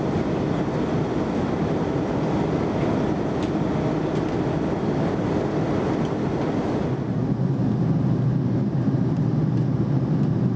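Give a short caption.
Cabin noise of an Airbus A300B4-600 in flight: a steady roar of engines and airflow heard inside the passenger cabin.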